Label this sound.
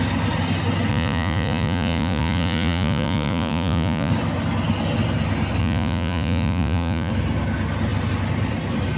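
boat engine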